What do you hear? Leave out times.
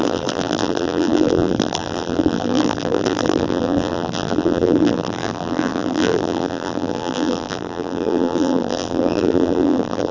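Domestic pigeons cooing, many low throaty calls overlapping without pause.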